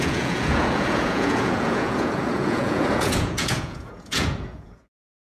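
FE Myers 8-wheel hay trolley rolling along its overhead steel barn track with a steady rumble. About three and four seconds in come a few sharp knocks as it jams: the trolley is getting hung up where a wheel hits a misaligned track joint. The sound then fades and cuts off suddenly.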